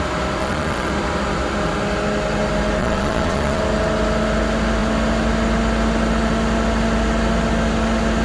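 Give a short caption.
Navistar MaxxForce DT inline-six diesel running steadily with its engine speed raised for a parked DPF regeneration, its note creeping slightly higher.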